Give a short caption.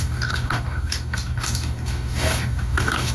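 Cat crunching and chewing dry kibble topped with bonito flakes from a ceramic bowl.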